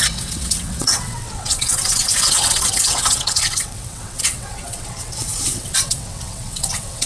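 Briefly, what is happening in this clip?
Hands swishing chopped gandal (skunkvine) leaves in water in a stainless steel bowl: splashing and dripping with light clinks of the bowl, in scattered bursts.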